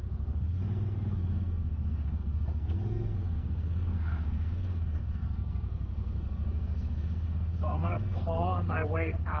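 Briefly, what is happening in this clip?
Honda Talon X side-by-side's parallel-twin engine running at low, steady revs as the machine is driven slowly over a rough dirt trail, the engine note dipping and rising now and then.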